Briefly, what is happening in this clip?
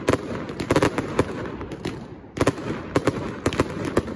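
Castillo aerial fireworks display fired at close range.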